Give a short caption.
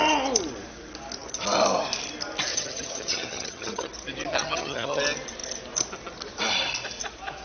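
Poker chips clicking and clattering as they are handled and stacked at a card table, under quiet table chatter.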